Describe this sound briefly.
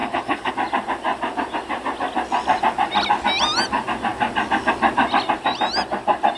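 Model steam locomotive with a sound decoder, chuffing in a fast, even rhythm as it runs, with short high squeaks now and then.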